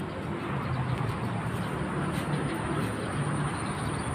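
Steady rumble of traffic on an elevated toll road overhead.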